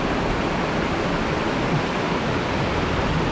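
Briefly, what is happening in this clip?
Steady rushing water, an even hiss.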